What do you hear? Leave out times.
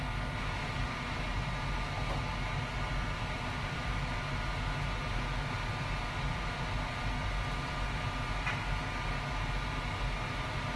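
Steady low roar of a commercial kitchen wok range, its gas wok burner and overhead exhaust hood running, with a few faint steady whining tones over it.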